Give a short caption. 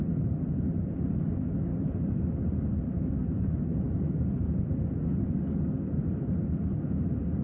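Airbus A319 jet engines at takeoff thrust heard from inside the passenger cabin: a loud, steady, deep rumble as the airliner leaves the runway and climbs.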